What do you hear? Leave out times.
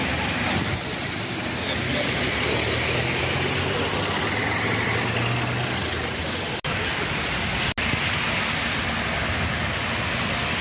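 Street traffic noise.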